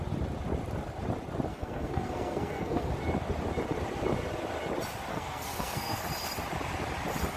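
Diesel railcar running along the track, heard from aboard: a steady low rumble with irregular clatter of the wheels over the rails. A higher hiss joins about four and a half seconds in.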